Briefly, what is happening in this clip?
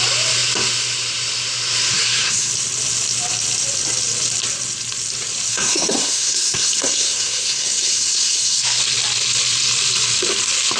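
Food sizzling as it fries in oil in a metal pot, with a steady hiss. It is stirred with a metal spoon that now and then knocks and scrapes against the pot in short sharp clicks.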